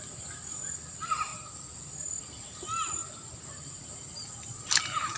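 Rural outdoor ambience: a steady high-pitched insect drone, with a few short, arching bird calls and a sharp click about four and a half seconds in.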